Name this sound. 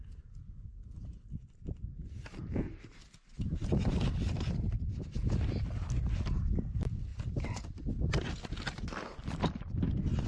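camera handling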